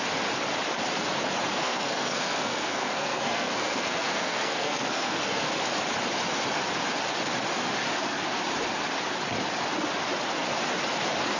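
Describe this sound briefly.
Whitewater rapid rushing loudly and steadily, an even hiss of churning river water with no breaks.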